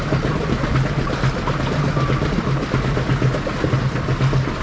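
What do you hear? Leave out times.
A boat under way on calm water: a steady low hum with water rushing and sloshing along the hull.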